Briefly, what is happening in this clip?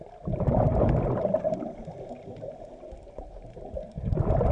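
Scuba diver breathing underwater through a regulator.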